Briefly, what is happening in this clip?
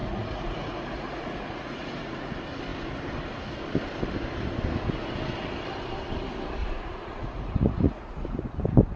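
A steady, even rumble of distant machinery or traffic.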